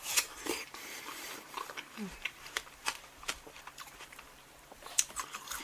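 Close-miked biting and chewing of fresh watermelon: irregular crisp, wet crunches and mouth clicks, a little louder near the start and again near the end.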